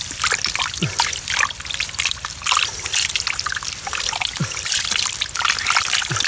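Hands squelching and splashing through shallow liquid mud, a run of irregular wet slaps and sucking sounds with a few short falling squeaks.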